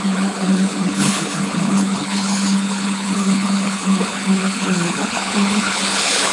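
Electric blower fan of an inflatable jack-o'-lantern-in-the-box decoration running steadily: a constant low hum under an even rush of air.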